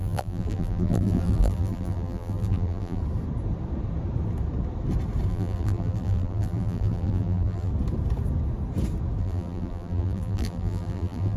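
Car driving on rain-wet streets, heard from inside the cabin: a steady low road and engine noise with scattered sharp taps.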